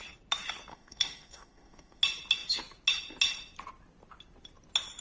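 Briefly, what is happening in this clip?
Close-up crunching and chewing of a wet chalk paste, with a metal spoon clinking and scraping in a ceramic bowl.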